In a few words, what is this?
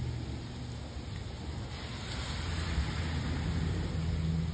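rain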